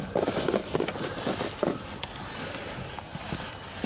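Scattered light clinks and rustling of a rusty chain being worked by hand around the suspension rods under an off-road vehicle. There are a few sharper clicks in the first two seconds, then it goes quieter.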